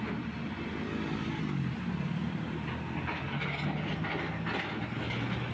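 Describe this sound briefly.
Hyundai Robex 220LC crawler excavator's diesel engine running steadily.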